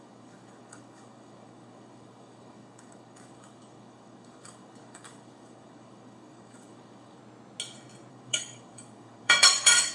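A metal knife on a plate: faint light scrapes and taps, two sharper clinks about eight seconds in, then a louder ringing clatter of knife against plate near the end.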